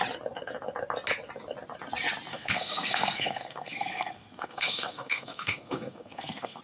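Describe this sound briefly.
Sharp clinks and taps of a bong slider being handled and fitted into a glass bong, with scraping between the clinks.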